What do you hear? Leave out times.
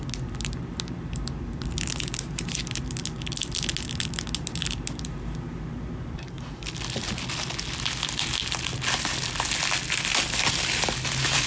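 Clear plastic blister packaging being peeled and torn open in scattered crinkles and snaps.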